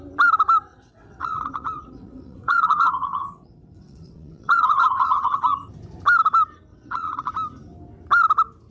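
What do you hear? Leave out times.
Zebra dove (local perkutut) singing.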